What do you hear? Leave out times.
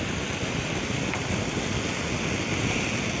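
Marinated chicken pieces sizzling on a hot, unoiled grill pan over a gas burner, a steady hiss that swells a little as more pieces are laid in, with a few faint clicks.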